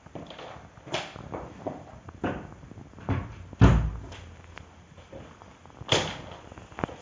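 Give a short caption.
Irregular clicks, knocks and rustles from handling a Bosch BGS21X320 bagless canister vacuum cleaner, its tube, hose and power cord.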